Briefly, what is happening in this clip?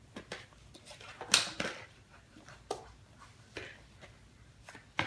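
Jigsaw floor-puzzle pieces being picked up, tapped and slid on a hardwood floor: irregular light taps and scrapes with short pauses.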